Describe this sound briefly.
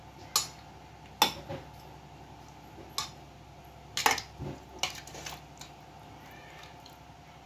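A metal ladle clinking against a stainless steel pot and a glass bowl as coconut-milk vegetable soup is ladled out.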